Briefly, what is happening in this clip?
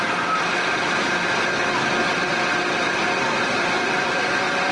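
Amusement park car ride running: a steady drone from its drive machinery, unchanging in pitch and level, with faint voices under it.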